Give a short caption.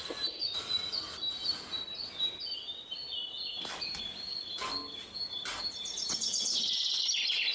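Small birds chirping repeatedly.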